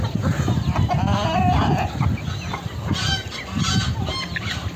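Chickens clucking as they feed: a run of short clucks about a second in, then a few sharper, higher calls around three to four seconds in.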